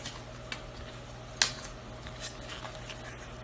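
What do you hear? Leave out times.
Uno cards being laid down onto a discard pile on a small table: faint light taps and clicks.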